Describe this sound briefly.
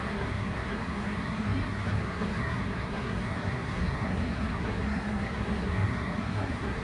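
Steady hum of bakery machinery, a constant low drone with a faint high whine over it.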